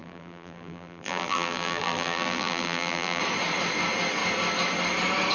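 Boss electric mixer grinder switched on about a second in, its motor then running steadily with a whine over a loud whirr as it blends cold coffee.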